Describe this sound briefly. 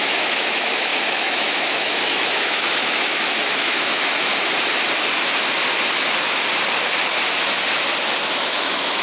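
Heavy floodwater pouring over a dam spillway and churning in white water below it.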